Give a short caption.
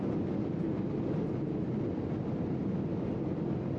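Steady cabin noise of an Airbus A320 taxiing on the ground: the engines running at low power, with the low rumble of the airframe rolling along, heard from inside the cabin at a window seat.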